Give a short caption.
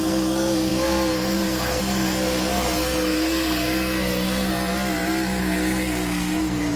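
Pro street gas pulling trucks' engines at full throttle, dragging a pulling sled.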